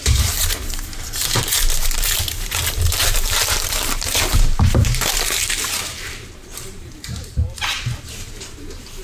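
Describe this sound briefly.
Foil trading-card pack being torn open and crinkled by hand, with a few sharp clicks from handling the cards.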